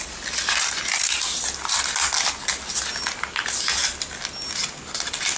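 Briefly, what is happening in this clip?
Origami paper rustling and crackling as it is handled and opened out along its existing creases.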